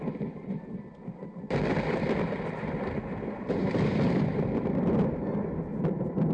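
Thunder rumbling, quieter at first, then breaking in loudly about two seconds in and rolling on steadily.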